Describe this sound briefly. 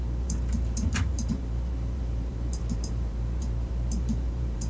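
Light clicks of a computer mouse and keyboard, coming irregularly in small clusters, over a steady low electrical hum.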